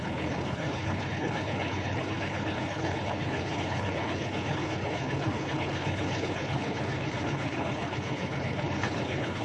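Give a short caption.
Backhoe's diesel engine running steadily, heard from inside the operator's cab.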